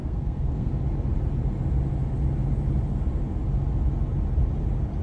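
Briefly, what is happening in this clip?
Heavy truck driving on the road, heard from the cab: a steady low engine and road rumble.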